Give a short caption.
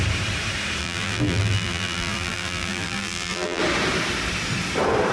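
Fabric inspection machine running with cloth feeding over its rollers: a steady hiss of machine noise.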